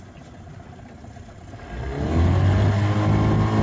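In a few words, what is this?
outboard motor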